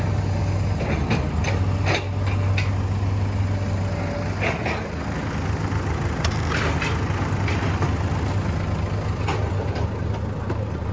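Hidromek 102 S backhoe loader's diesel engine idling steadily, with several sharp clanks and knocks over it.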